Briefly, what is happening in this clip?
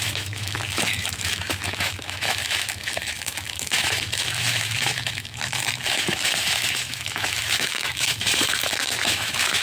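Plastic bubble wrap and a paper mailing envelope crinkling and rustling as a parcel is unwrapped by hand.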